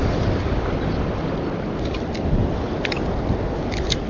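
Wind buffeting the microphone, a steady low rumble, with a few faint clicks around the middle.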